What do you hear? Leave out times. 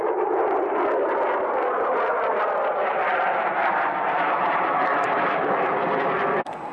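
F-16 fighter jet flying past.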